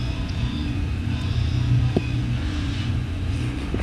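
Steady low background hum with a few faint steady tones above it, and one faint click about halfway through.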